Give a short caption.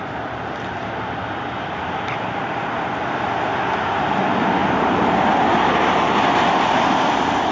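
Emergency vehicles and traffic passing on a city street.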